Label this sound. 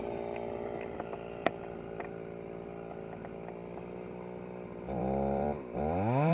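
chainsaw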